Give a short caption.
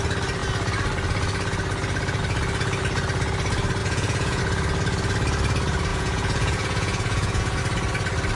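Passenger motorboat's engine running steadily under way, heard from on board.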